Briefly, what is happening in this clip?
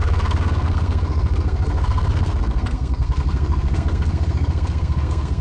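Motor scooter engine running close by, a loud, steady low-pitched sound with a fast even flutter.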